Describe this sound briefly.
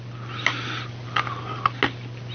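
A pet squirrel scrabbling about in bedding: soft rustling of fabric with a dozen or so irregular sharp clicks.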